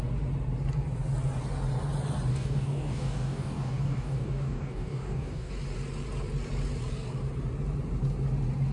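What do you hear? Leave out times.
Steady low drone of a car driving, heard from inside the cabin: engine and road noise.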